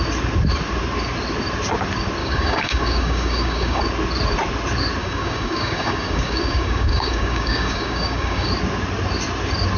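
A cricket chirping faintly and steadily, about two to three short high chirps a second, with a few faint clicks and a soft low thump from handling.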